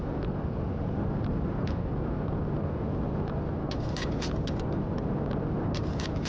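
Wind rumbling on the microphone and tyre noise from a road bike riding along a paved path, steady throughout. Two short clusters of sharp ticks come about three and a half and five and a half seconds in.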